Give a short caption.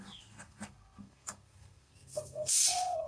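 Chickens calling.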